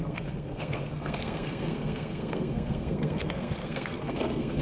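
Bicycle riding fast down a rough, leaf-covered dirt track: tyres rumbling steadily over the ground, with many sharp rattles and clicks from the bike jolting over bumps, and wind buffeting the microphone.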